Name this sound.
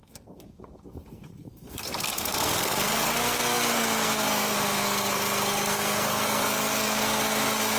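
lawn mower engine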